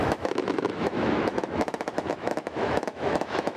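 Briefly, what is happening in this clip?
A fireworks display: aerial shells bursting overhead in a dense, unbroken string of bangs with no pause.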